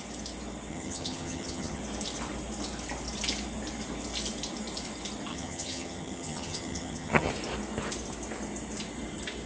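Water running from a sink tap and splashing over a gutted quail carcass as it is rinsed by hand, a steady rushing. A single brief knock about seven seconds in.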